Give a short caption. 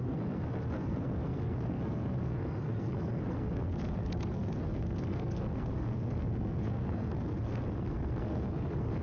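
Airbus A310-300's jet engines heard from inside the cabin over the wing: a loud, steady rumble with low hums.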